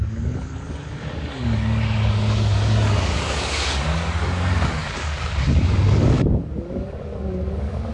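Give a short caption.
Jeep Wrangler engine running and revving up and down several times as it works through mud.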